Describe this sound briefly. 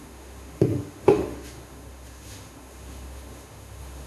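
Cookware handling at a stove.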